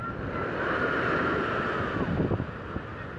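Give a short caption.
Sea surf breaking and washing up the shore, with wind buffeting the phone's microphone in a steady low rumble.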